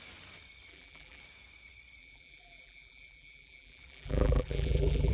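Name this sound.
wolf growl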